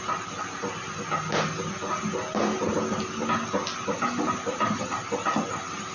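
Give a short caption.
Thick batter being stirred by hand in a stainless steel bowl, with wet squelching and irregular clicks and knocks of the utensil against the bowl.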